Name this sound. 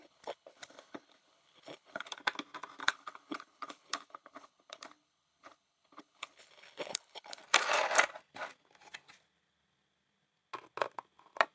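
clicking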